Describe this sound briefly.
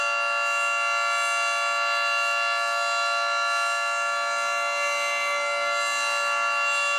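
Federal Signal 3T22 three-tone outdoor warning siren sounding a steady alert for its monthly test: a loud, sustained chord held at constant pitch throughout.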